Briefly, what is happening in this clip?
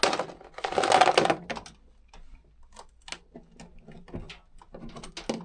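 Ratcheting screwdriver clicking in a quick steady run as it turns the screw on a washing machine's heating-element terminal, which is melted and oxidised.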